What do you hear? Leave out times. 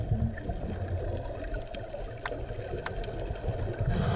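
Scuba diver breathing through a regulator underwater: a short hiss on each inhale.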